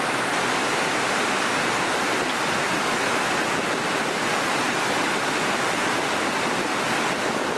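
Overflow water from a full reservoir rushing down a rocky spillway channel, a loud, steady rush of white water that cuts off abruptly near the end.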